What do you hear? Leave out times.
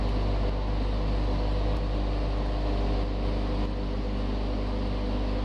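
Powder feed production line machinery running steadily: a loud, even mechanical noise over a constant deep electric-motor hum with several steady tones.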